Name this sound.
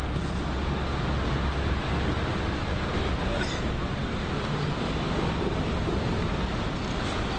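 traffic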